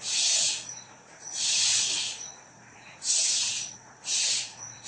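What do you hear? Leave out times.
Repeated puffs of breath blown through a plastic drinking straw to push drops of wet paint across paper.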